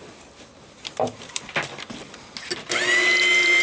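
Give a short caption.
Electric hand mixer whipping cream in a glass bowl. After a few clicks and knocks.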